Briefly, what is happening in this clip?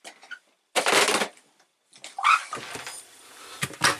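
A few short knocks of plastic dishwasher parts being handled.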